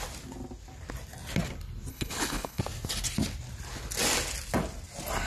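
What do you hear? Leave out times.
Handling noise from a plastic pet water fountain being carried and moved about.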